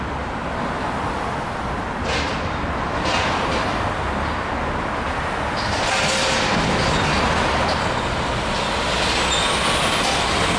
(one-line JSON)
{"title": "Remington, Baltimore, MD, USA - Under I83", "date": "2016-09-12 13:03:00", "description": "Recorded walking on North ave under I83", "latitude": "39.31", "longitude": "-76.62", "altitude": "34", "timezone": "America/New_York"}